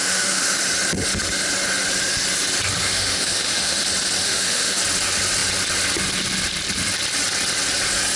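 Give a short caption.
Light aircraft's engine running steadily in flight, heard inside the cabin with the rush of wind through the open jump door.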